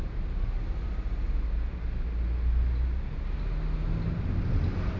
Yangmei, 楊梅鎮 Taoyuan County - Intersection
Traffic Noise, Sony PCM D50 + Soundman OKM II
楊梅鎮 Taoyuan County, Taiwan, 14 August 2013